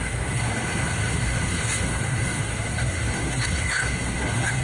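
Toyota pickup truck's engine idling with a steady low hum, while a hand brushes gravel pebbles off a stainless steel sign, making a few small clinks and ticks, the sharpest about four seconds in.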